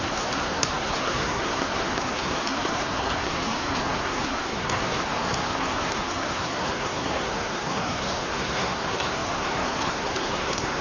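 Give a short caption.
Steady rain falling, an even hiss with scattered sharper drop hits close by.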